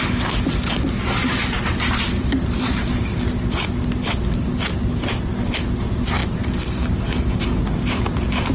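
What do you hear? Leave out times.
Fillet knife cutting a bluegill fillet away from the rib cage, its blade clicking and crackling over the small rib bones in a run of irregular light clicks.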